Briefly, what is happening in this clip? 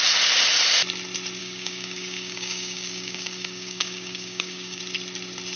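Pork belly slices sizzling in a frying pan.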